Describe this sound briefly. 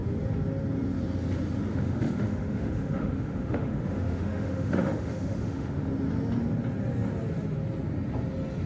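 Sumitomo hydraulic excavator's diesel engine running steadily under load, with a whine that rises and falls in pitch as the machine works. A few sharp knocks come through.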